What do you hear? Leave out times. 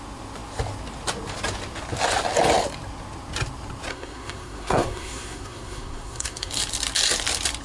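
Trading card pack wrappers being torn open and crinkled by hand, in several short bursts.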